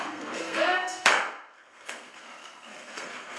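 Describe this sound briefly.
Latex twisting balloons squeaking and rubbing against each other as small bubbles are twisted.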